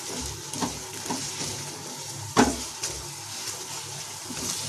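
Dhokla pieces sizzling in oil and ketchup sauce in a frying pan as a wooden spatula stirs them, with a few scrapes and knocks of the spatula against the pan, the sharpest about two and a half seconds in.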